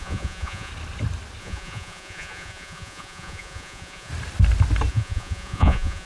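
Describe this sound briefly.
Strong wind buffeting the microphone in repeated deep gusts, and choppy water lapping at a kayak hull.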